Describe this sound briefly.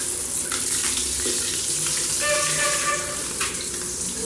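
Water running steadily onto a tiled bathroom floor as it is rinsed after scrubbing, washing away the loosened grime and scouring powder.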